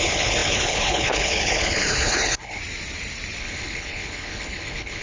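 Garden fountain water splashing in a steady rush, with one short sharp tap about half a second in. The rush cuts off suddenly about two seconds in, leaving a quieter steady hiss.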